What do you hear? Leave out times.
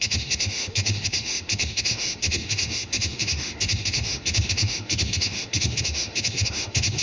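A man imitating a moving train with his voice through a microphone: fast, rhythmic chugging puffs like a train under way.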